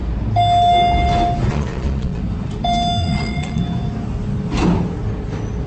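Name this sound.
elevator chime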